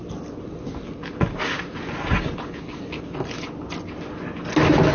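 Guinea pig chewing a celery stalk: faint, irregular crunching clicks, with a louder burst of noise near the end.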